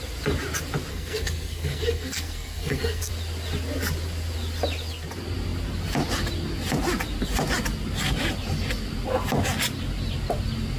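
Scattered sharp knocks and taps at irregular spacing, roughly one every second, over a low steady hum.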